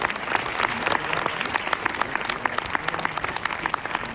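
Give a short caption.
A large audience applauding, many hands clapping in a dense, steady patter.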